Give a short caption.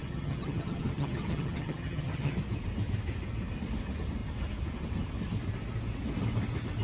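Container flat wagons of a freight train rolling past.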